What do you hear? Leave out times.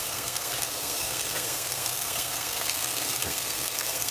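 Food sizzling and frying in a hot pan as it is stirred.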